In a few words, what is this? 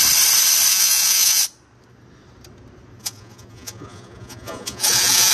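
electric ratchet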